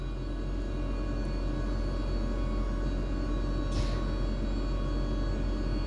Soundscapes > Urban
A recording of the outside of a factory on a road.
recording, ambience